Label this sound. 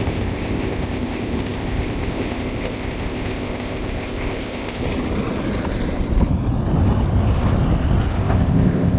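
wind and surf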